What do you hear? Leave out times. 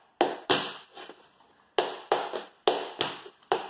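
Tap shoes with metal plates on a wooden floor, repeating the 4-beat tap riff (brush, scuff, dig, toe): quick groups of sharp clicking taps with short breaks between them.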